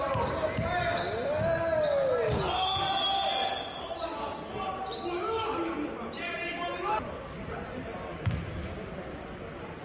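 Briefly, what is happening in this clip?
A basketball being dribbled and bounced on a hardwood court during play, among players' and spectators' shouts and chatter in a large sports hall.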